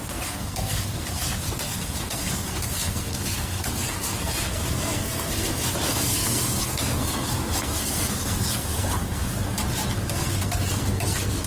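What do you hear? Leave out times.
Chicken karahi sizzling and bubbling in a large steel karahi wok while a flat metal spatula stirs it, scraping and clicking against the pan.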